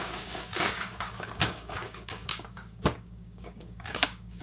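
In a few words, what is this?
plastic bag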